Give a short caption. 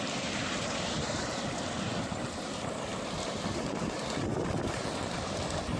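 Wind buffeting the microphone over the wash of breaking surf.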